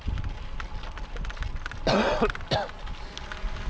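Low rumble of wind and riding noise on a cyclist's own microphone as he rides a dirt path, with a short breathy vocal noise from the rider about two seconds in.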